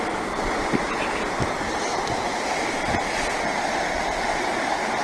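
Shallow river rapids rushing over stones: a steady, even rush of water.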